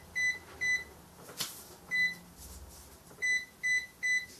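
Sam4S ER-900 series cash register keypad beeping once for each number key pressed. Short, identical high beeps: three in quick succession, one alone about two seconds in, then four more near the end.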